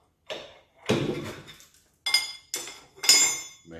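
Steel tools and loose engine parts knocking and clinking against each other about five times, the later strikes ringing, while the top end of a 5.9 Magnum V8 is taken apart.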